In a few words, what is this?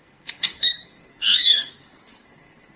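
kitten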